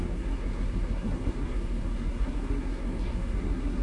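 A car's air conditioning blowing steadily inside the cabin, over the low rumble of the idling engine.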